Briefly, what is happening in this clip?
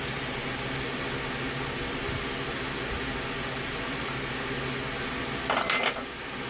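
A steady low mechanical hum.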